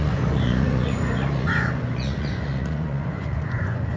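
Crows cawing, two short calls about two seconds apart, over a steady low background rumble.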